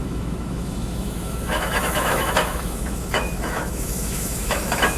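Butter sizzling and hissing as it melts in an oven-hot skillet, with a few short louder spurts; the sizzle is the sign of a really hot pan.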